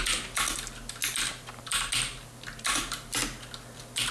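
Typing on a computer keyboard: irregular key clicks, some coming in quick runs, others spaced apart.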